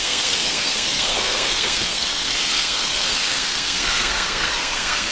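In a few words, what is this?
hose spray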